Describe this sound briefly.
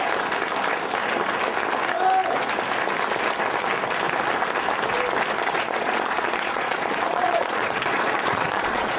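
Audience applauding steadily.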